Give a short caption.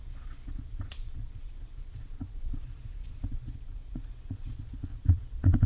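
Handheld camera handling noise and footsteps over debris and undergrowth: irregular clicks and knocks over a low rumble.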